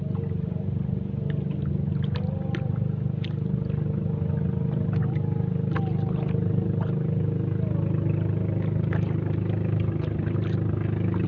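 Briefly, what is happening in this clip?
A boat engine's low drone growing steadily louder, with scattered small clicks and taps from handling a fishing line.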